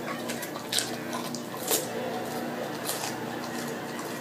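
Dog chewing a stick of raw celery: a few faint, wet crunches, the clearest about one, two and three seconds in.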